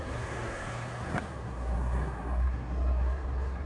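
A car engine running close by, its low rumble swelling about two seconds in, with a single sharp click about one and a half seconds in.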